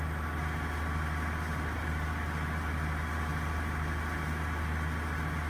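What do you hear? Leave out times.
Steady low drone of a small car ferry's diesel engine running underway, with the wash of the churning wake.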